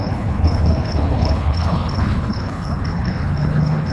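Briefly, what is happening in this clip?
An insect chirping outdoors.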